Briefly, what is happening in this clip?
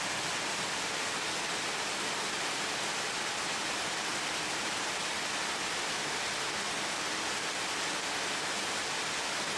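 Heavy rain pouring down in a steady, even rush, with storm runoff water flowing.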